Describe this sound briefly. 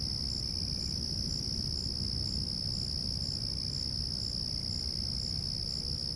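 Night insect chorus of crickets.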